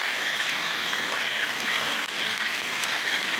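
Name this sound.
rain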